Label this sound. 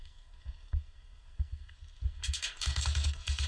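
airsoft gun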